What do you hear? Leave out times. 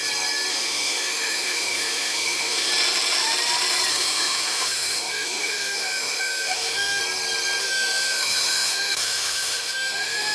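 Bandsaw running and cutting a thick softwood board along curved lines: a steady hiss of the blade through the wood over the machine's hum.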